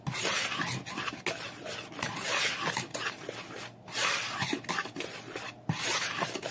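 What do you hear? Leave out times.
Wire whisk stirring dry flour, baking powder, sugar and salt in a plastic mixing bowl. It makes a continuous run of scraping, rubbing strokes with a few short pauses.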